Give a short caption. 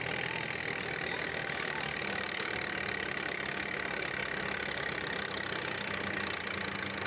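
Antique farm tractor's engine idling steadily, an even low run with little change in speed.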